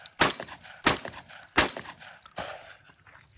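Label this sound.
pistol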